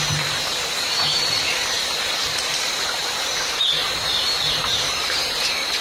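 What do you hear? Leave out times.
Outdoor nature ambience: birds chirping in short, scattered calls over a steady high insect drone.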